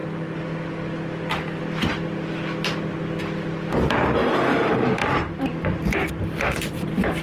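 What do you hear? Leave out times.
Microwave oven running with a steady hum, while a knife chops cucumber on a wooden chopping board in a long run of quick taps.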